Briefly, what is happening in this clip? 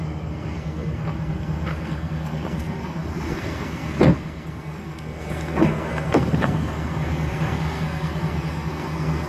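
Steady low hum of the Silverado 2500's 6.0-litre V8 idling, heard from inside the cab. A few sharp knocks cut across it.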